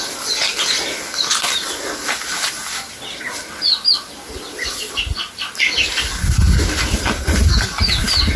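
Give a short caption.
Small birds chirping with short, high, falling calls, faint and scattered.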